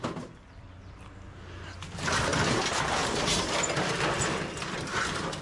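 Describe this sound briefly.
Scrap metal parts from torn-apart air conditioners being thrown onto a pile: an irregular run of crashes and clatter, with short lulls between loads.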